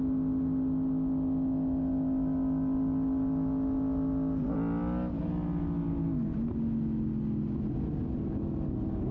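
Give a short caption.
Car engine running at steady revs, the note creeping slightly higher.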